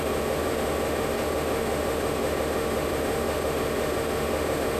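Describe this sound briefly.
A motor or engine running steadily at an unchanging speed.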